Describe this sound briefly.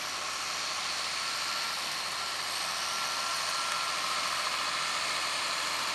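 John Deere 6830 tractor's six-cylinder diesel running steadily under load while pulling a Claas Liner 2600 twin-rotor hay rake with its rotors turning. The level swells and eases gently as the tractor works past.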